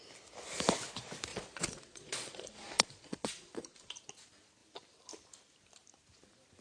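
A person sipping and gulping from an aluminium soda can held close to the phone's microphone, with irregular soft clicks and knocks from the can and phone being handled, mostly in the first few seconds.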